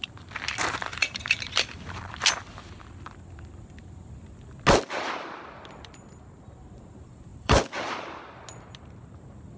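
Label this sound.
pistol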